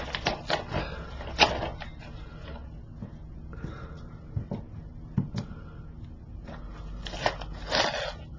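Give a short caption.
Yellow padded mailer envelope being worked open by hand.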